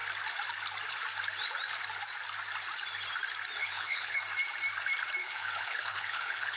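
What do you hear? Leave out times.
Water trickling steadily, with short, high bird-like chirps over it.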